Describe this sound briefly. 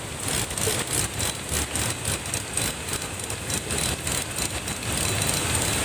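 Spinning fishing reel being cranked by hand.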